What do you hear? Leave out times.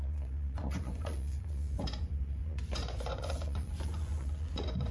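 Handling noise from a mini magnetic drill being worked by hand: scattered light clicks, rustles and knocks as its plastic coolant hose is fitted and the drill is tipped onto its side.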